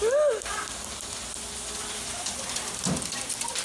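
A brief wordless vocal exclamation just after the start, then faint rustling and scattered clicks from a handheld phone being moved and handled, busier near the end.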